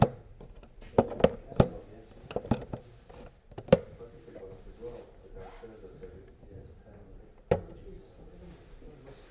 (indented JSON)
{
  "title": "Jacksons of Reading, Reading, UK - closeup recording of the vintage tills",
  "date": "2014-01-03 17:01:00",
  "description": "This is similar to the earlier recording from the same day, but the bells have been recorded much more closely by placing a recorder insider the wooden till.",
  "latitude": "51.46",
  "longitude": "-0.97",
  "altitude": "45",
  "timezone": "Europe/London"
}